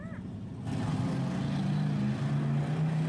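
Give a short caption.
Several dirt-track race car engines running hard and revving as the cars race around the oval, several engine pitches rising and falling together.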